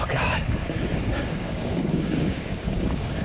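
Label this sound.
wind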